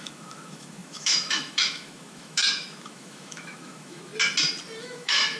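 Irregular metallic clinks and knocks, about eight, as a toddler bangs and handles things on a metal shoe rack. They come in small clusters about a second apart, the loudest a little past the middle.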